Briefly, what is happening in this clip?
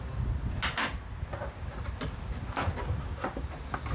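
Brake shoes and their return springs being handled and fitted at a scooter's rear drum brake: a string of small, irregular metallic clicks and knocks over a steady low hum.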